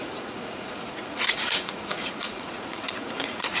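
Layers of crumpled cardstock-weight designer paper rustling and crackling as they are handled, in a few short crinkles starting about one and a half seconds in.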